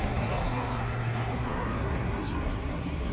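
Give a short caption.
Steady wind blowing, with low rumble on the microphone, and a few short, high bird chirps scattered through it.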